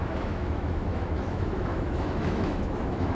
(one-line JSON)
{"title": "Sint-Annatunnel, Antwerpen, Belgium - Rolling out of the city", "date": "2018-05-12 17:02:00", "description": "Fieldrecording by Laura Loaspio\nzoom H4n\nDocumentaire one-take fieldrecording doorheen de voetgangerstunnel van Antwerpen:\nvan rechteroever (de stad) naar linkeroever (buiten de stad) van Antwerpen. Opgenomen op een warme dag in April waardoor er heel veel fietsende toeristen richting de stad trokken. Interessant aan deze plaats zijn de oer oude houten roltrappen die nog net klinken zoals vroeger omdat ze niet worden beïnvloed door geluiden van buitenaf en anderzijds de specifieke akoestiek van deze tunnel.", "latitude": "51.22", "longitude": "4.39", "altitude": "2", "timezone": "Europe/Brussels"}